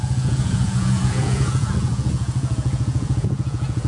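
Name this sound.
engine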